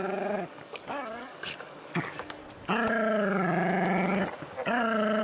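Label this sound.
dog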